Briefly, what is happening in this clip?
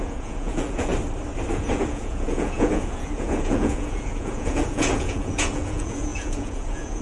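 Electric commuter train (KRL) running, heard from inside the carriage.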